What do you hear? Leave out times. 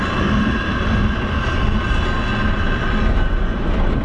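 Lynton and Lynmouth Cliff Railway funicular car running downhill on its rails: a steady rumble with a faint high whine.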